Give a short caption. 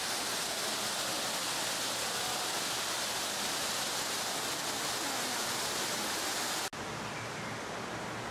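Loud steady rushing noise, like falling water.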